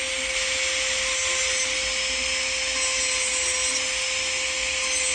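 Electric manicure drill (e-file) running at a steady, high whine, its metal bit grinding natural-composite gel from the underside of a nail's free edge to level it.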